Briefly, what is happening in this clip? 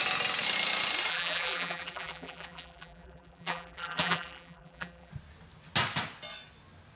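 Pneumatic impact wrench fitting a propeller onto a mud motor's drive. It runs in two loud bursts.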